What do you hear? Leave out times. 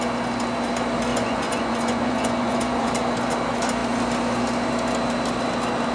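Selmi chocolate enrober running steadily: an even motor hum with a constant tone, and a regular light ticking throughout as cookies are carried on its wire-mesh belt through the chocolate curtain.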